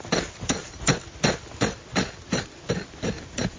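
A short-handled digging tool chopping into dry dirt in a steady series of strikes, nearly three a second, digging out the bed for a wild dog trap.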